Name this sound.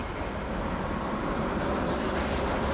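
siren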